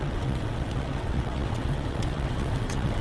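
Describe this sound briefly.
Inside a moving car's cabin, a steady low engine and road hum.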